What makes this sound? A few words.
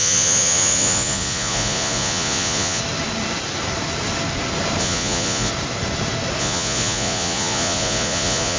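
ducted fan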